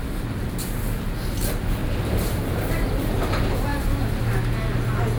At the post office, Sony PCM D50 + Soundman OKM II
北投區, 台北市 (Taipei City), 中華民國